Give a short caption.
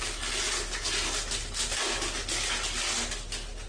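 Utility knife cutting and scraping a thin wooden strip on a tiled floor: irregular runs of scratches, cracks and clicks in several bursts.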